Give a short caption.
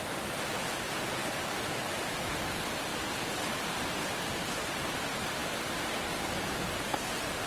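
Steady rush of a waterfall, water pouring down a rock face and splashing over boulders.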